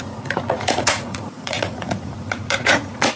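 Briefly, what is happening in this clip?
Food pieces poured from a stainless steel measuring cup into a plastic salad container, rattling and ticking against the plastic in several short separate pours.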